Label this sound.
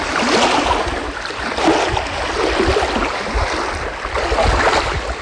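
lake waves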